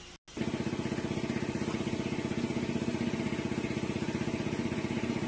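An engine idling steadily with a fast, even pulse, starting abruptly about half a second in.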